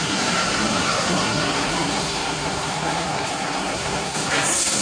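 Amada Quattro CNC laser cutting machine running: a steady machine hum with a faint whine that slides down in pitch about a second in, and a short burst of hiss about four and a half seconds in.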